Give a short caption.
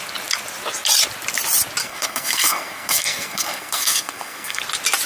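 Irregular light clicks, knocks and scrapes of utensils against dishes, some louder than others.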